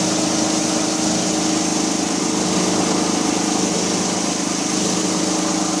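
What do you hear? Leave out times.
Plastic crusher driven by a 37 kW electric motor running steadily, a constant drone with a steady hum. No crushing or impacts are heard, so it is running empty.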